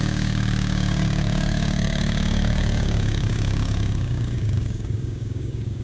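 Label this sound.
ATV engine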